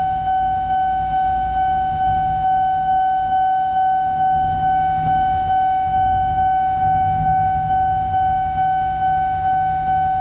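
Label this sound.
level-crossing bell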